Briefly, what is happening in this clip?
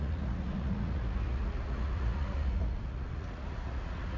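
City street ambience dominated by road traffic.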